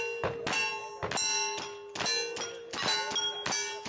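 Steel targets ringing as they are hit by rapid gunfire, about two to three hits a second. Each hit is a sharp clang that keeps ringing into the next.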